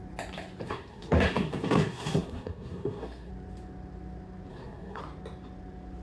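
Hard plastic knocks and clatter as protein powder is scooped into a plastic blender cup, with two sharp knocks about one and one and a half seconds in and a run of lighter clicks after them. A few faint clicks follow as the lid is twisted onto the cup.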